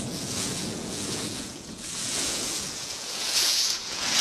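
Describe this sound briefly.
Wind buffeting the microphone on a sailing yacht under way, with water rushing along the hull.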